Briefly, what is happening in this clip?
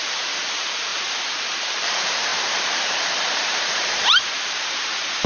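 Steady rushing of a valley stream.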